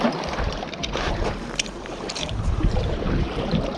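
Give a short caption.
Small waves lapping on a gravel lakeshore, with wind rumbling on the microphone and scattered clicks from handling a fishing rod, bobber and spinning reel.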